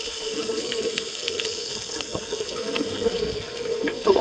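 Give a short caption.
Water churning and bubbling around a submerged camera, with irregular splashes and knocks and a steady humming tone underneath.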